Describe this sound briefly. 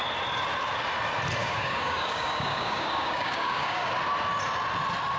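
Echoing gymnasium ambience during an indoor volleyball rally: steady crowd and bench chatter, with a few sharp ball hits.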